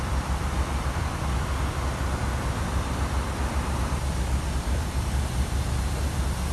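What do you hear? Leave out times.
Heavy diesel engines of a pile-driving crane and its Ingersoll Rand air compressor running with a steady low rumble.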